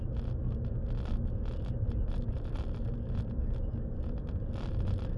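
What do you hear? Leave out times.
Steady road and engine rumble inside a moving car's cabin, with frequent small rattles and ticks.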